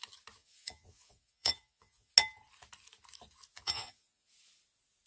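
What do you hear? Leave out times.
A metal spoon clinking against a glazed ceramic bowl while stirring a paprika spice mixture.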